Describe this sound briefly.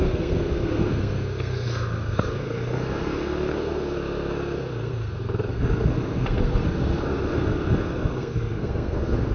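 Motorcycle engine running at road speed through a series of bends, its pitch rising and falling as the throttle opens and closes, over a steady rush of wind.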